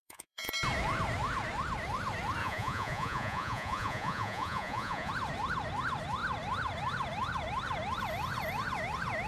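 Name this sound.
siren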